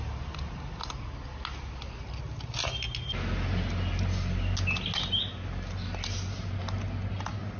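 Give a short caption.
Scattered sharp metallic clicks and taps of a hand tool working at screws inside a brush cutter's engine casing.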